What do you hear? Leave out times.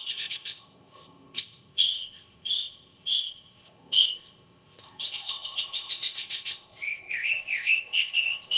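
Oriental magpie-robin singing a long series of varied phrases: rapid chattering clicks mixed with rising whistled notes.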